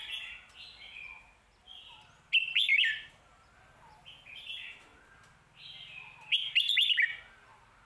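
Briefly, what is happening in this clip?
Red-whiskered bulbul singing.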